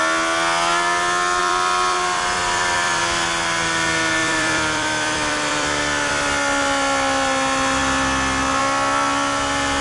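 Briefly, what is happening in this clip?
Yamaha FZR250R's inline-four engine heard from the rider's seat, running on through the bends with its pitch rising and falling gently.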